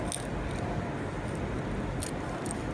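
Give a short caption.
Metal links and pearl drops of an imitation-jewellery necklace clicking lightly against each other as it is handled.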